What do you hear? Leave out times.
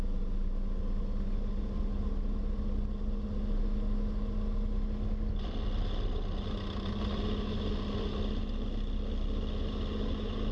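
Inside the cab of a truck on Rockwell 2.5-ton military axles while driving: a heavy low rumble and drivetrain drone with the chatter noise from the Rockwell running gear.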